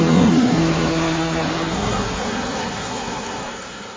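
The last chord of an acoustic guitar rings out and dies away about two seconds in, over the steady rush of a waterfall. The whole sound fades steadily.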